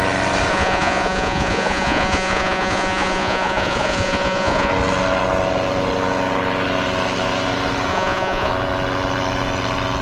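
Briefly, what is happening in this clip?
Paramotor engines turning their propellers, droning steadily as powered paragliders fly overhead.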